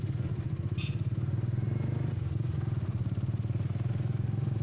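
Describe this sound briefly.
Motorcycle engine running steadily close by, a constant low drone, with street traffic around it.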